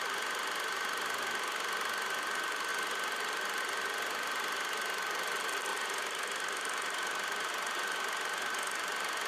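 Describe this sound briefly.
Steady mechanical running noise with a constant high whine, unchanging throughout, and no game or crowd sounds.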